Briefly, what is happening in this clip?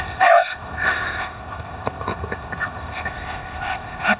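Alaskan malamute vocalising, three short high-pitched calls that rise and fall.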